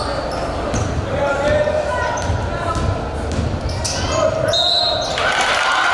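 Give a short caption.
A basketball being dribbled on a gym floor during a game, with voices in the hall.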